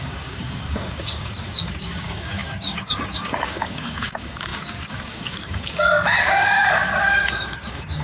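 Young chicken peeping in short, high, falling chirps, often in pairs, and a rooster crowing once about five and a half seconds in, over a low steady rumble.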